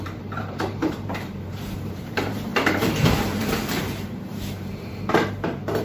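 Scattered clicks, knocks and scrapes of a screwdriver and gloved hands working at the plastic casing of an HP LaserJet Pro 200 Color MFP printer, busiest from about two and a half to four seconds in, over a low steady hum.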